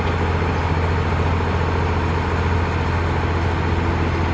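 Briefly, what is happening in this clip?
Dump truck's engine run up to drive the hydraulic tipper as its bed lifts to unload a load of sand.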